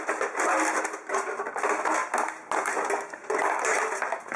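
Repeated rough scraping and rattling, about two bursts a second, from the crumpled sheet-metal top cover of a smashed CD player being handled and scuffed against a concrete floor.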